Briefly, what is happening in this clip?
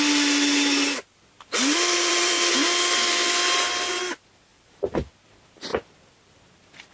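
Cordless drill motor running in six short bursts, each rising in pitch as it spins up and dipping as it takes load.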